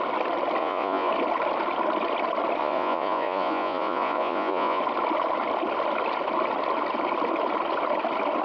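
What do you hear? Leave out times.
Small stream spilling in a short cascade over rocks and ice, a steady trickling and splashing.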